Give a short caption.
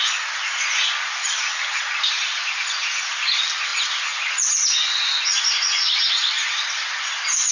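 Birds singing and chirping over a steady hiss.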